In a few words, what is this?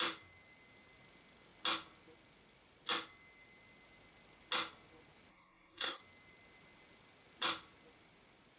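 metronome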